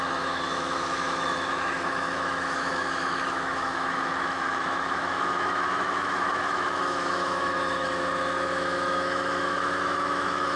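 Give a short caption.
Aerocruiser SA-1100 hovercraft's engine and fans running steadily underway, heard from on board: an even, unbroken drone with a constant rush of air.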